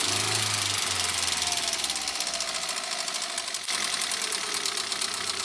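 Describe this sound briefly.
Kia Morning's LPI (LPG-injected) engine idling with about 320,000 km on it, with a fast, even rattling tick over the running engine. The engine is shaking, which the mechanic suspects comes from a failed ignition coil.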